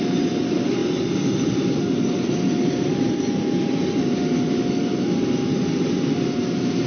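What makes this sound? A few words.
level crossing alarm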